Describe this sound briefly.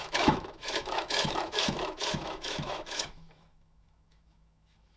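Gouge shaving the face of a jacaranda plate turning on a spring pole lathe.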